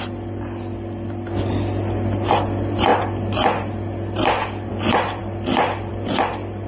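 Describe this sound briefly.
Kitchen knife chopping a red onion on a cutting board.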